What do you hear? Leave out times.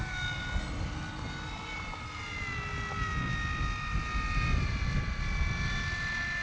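Radio-controlled model airplane's engine and propeller droning overhead, the pitch slowly rising and falling as the plane flies about, with wind rumbling on the microphone.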